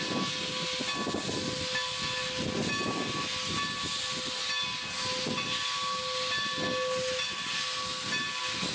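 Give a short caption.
Steam locomotive No. 90, a 2-10-0, hissing steam as it moves off with its cylinder cocks open.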